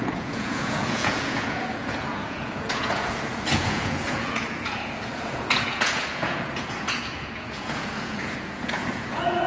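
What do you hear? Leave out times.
Ice hockey game sound in a rink: skates scraping the ice and sticks and puck clacking.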